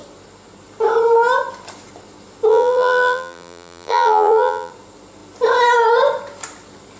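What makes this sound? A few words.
cat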